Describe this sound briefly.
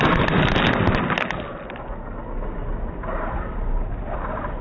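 Small radio-controlled rally car driving over loose dirt and grit: a rough noisy rush of tyres and grit with a few sharp clicks.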